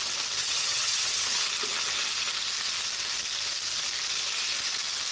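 Stir-fried chicken pieces sizzling steadily in oil in a hot nonstick frying pan, just off the heat, with a spatula pushing the pieces around and giving a few light scrapes.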